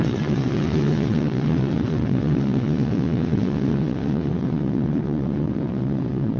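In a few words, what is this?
aircraft engine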